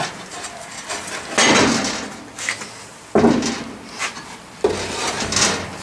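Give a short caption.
A sand-filled round molding flask held against a wooden board is turned over and set down on the bench: a few wooden scrapes and knocks.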